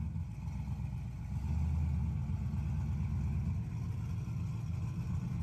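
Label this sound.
truck engine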